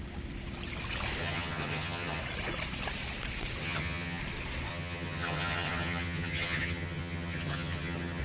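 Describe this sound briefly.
Shallow seawater lapping and washing through seaweed over a rocky reef flat, with a hiss that swells and fades. A steady low rumble runs underneath, and there are a few sharp knocks.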